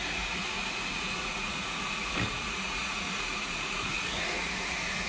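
Steady hiss with a low hum from a steam train standing at the platform, with a single click about halfway through.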